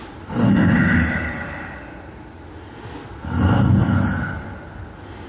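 A man breathing out audibly twice, each breath about a second long, with a faint intake before each.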